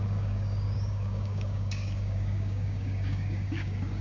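Steady low hum throughout, with a faint short bird chirp about a second in.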